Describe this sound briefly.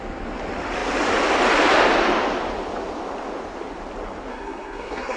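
Ocean surf.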